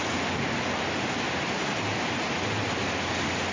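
Heavy rain pouring down, a steady loud hiss.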